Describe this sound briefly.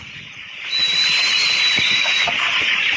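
A brood of young chicks peeping in a dense, high-pitched chorus, with a few longer single peeps standing out. Scattered knocks and rustles break in several times and are the loudest sounds.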